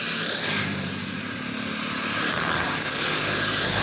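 Road vehicles passing close by, a motor scooter among them: engine hum and tyre hiss swell in, stay loud for a few seconds, then begin to fade.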